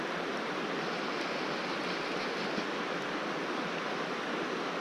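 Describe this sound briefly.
Steady rush of a fast-flowing river running over shallow gravel riffles, with a few brief higher hisses over it.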